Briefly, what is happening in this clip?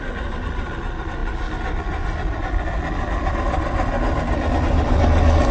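Electric motor and gear drivetrain of a 1/12-scale MN128 RC Jeep whining steadily as it crawls over dirt and gravel.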